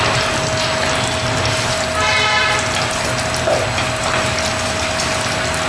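Chicken curry gravy in a hot steel kadhai softly bubbling and hissing as it settles, the flame just turned off, over a faint steady hum.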